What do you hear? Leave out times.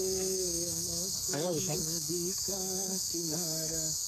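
A steady, high-pitched drone of insects from the surrounding forest, unbroken throughout.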